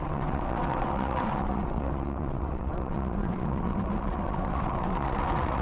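Car cabin noise at highway speed, recorded by a DVR 668 dashcam's built-in microphone: a steady low engine hum under continuous tyre and road noise.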